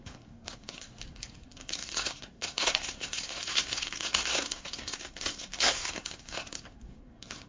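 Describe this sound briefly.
Handling noise of trading-card packs being opened: scattered knocks and taps early on.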